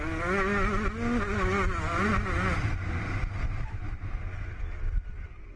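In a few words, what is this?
motocross bike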